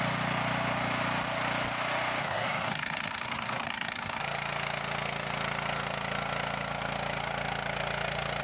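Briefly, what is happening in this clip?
Small petrol engine of a compact 4x4 mini excavator running steadily with a lawn-mower-like drone.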